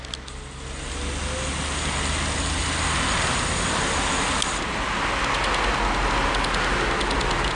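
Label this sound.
bus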